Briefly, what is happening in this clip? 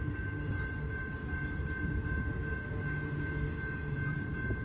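Freight train cars rolling steadily past at a grade crossing: a continuous rumble and clatter of wheels on rail, with a steady high ringing tone over it.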